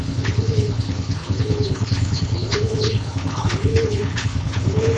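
A dove cooing, a low arched coo repeated about once a second, over a steady low hum, with light clicks and rustles of things being handled.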